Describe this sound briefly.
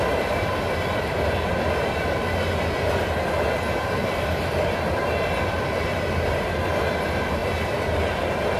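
Freight train's loaded flatcars rolling past steadily on a curve: a continuous rumble of wheels on rail, with a steady ringing tone from the wheels and rails running over it.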